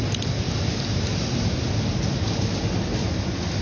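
Automatic car wash heard from inside the car: a steady deep rumble and rush of water and wash equipment working on the car's body, with a couple of brief high clicks near the start.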